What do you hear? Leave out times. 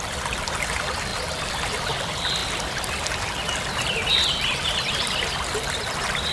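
Stream water running steadily over rocks.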